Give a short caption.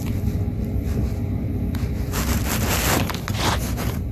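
Handling and movement noise: rustling and scraping.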